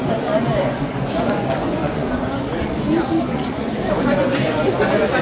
Soundscapes > Urban
Salamanca 26 May 2024 ext cafes and streets 02
Sounds of diners at outdoor cafes talking; sounds include dishes clattering. Recording device: Samsung smartphone.
diners, outdoor-cafe, Salamanca